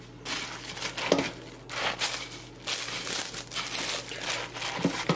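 A silicone spatula stirring moist stuffing mix around frozen chicken breasts in a plastic slow cooker liner: the crumbs crunch and the liner crinkles with each stroke, starting about half a second in.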